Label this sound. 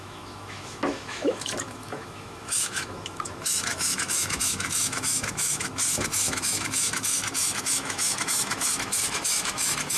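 spray bottle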